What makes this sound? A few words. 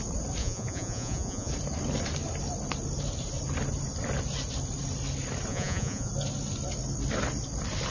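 insects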